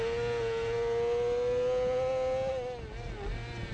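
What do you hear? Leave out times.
2017 Yamaha YZF-R6's 600 cc inline-four engine screaming at high revs, heard from onboard over rushing wind. It pulls hard and climbs through the gears with quick upshifts, each one a sudden drop in pitch.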